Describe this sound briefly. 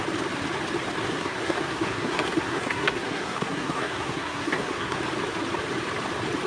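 Small rocky stream running steadily over stones, an even rush of shallow water.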